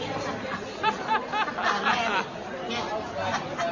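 Women's voices exclaiming excitedly over the background chatter of a crowded room, with high, swooping speech loudest from about a second in.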